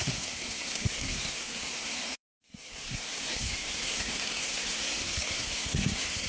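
Steady rain hiss with irregular low thumps under it. It breaks off to complete silence for a split second about two seconds in.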